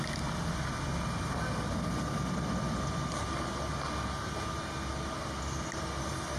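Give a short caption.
Steady outdoor street noise with a low engine rumble, broken by a few faint clicks and knocks.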